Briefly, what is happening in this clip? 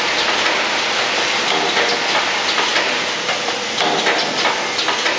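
Automatic clothes peg assembling machine running: its vibratory bowl feeders rattle the peg parts along their tracks while the assembly station makes a steady stream of small clicks and clacks.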